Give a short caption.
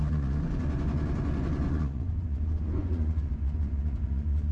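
1964 Chevelle drag car's engine, heard from inside the cockpit, running at idle.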